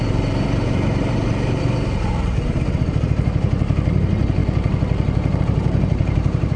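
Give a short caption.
Ducati Scrambler Sixty2's air-cooled L-twin engine running at low speed as the motorcycle rolls slowly.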